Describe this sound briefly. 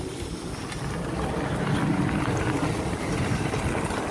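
Electric fatbike with a 48 V 1000 W conversion kit riding off along a gravel path: wind rumbles on the microphone over the crunch of the fat knobby tyres on gravel, with a few faint clicks.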